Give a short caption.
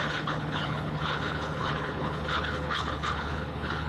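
Fishing boat's engine running steadily.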